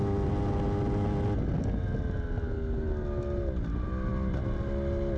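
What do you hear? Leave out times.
Sport motorcycle engine heard from onboard at high speed on a race track, its note climbing steadily under full throttle along the straight over heavy low wind rush.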